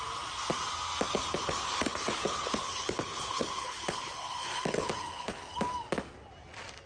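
Aerial fireworks crackling and popping in a rapid, irregular string of sharp cracks, over a hiss and a steady high tone that stops about five and a half seconds in. The crackle thins out near the end.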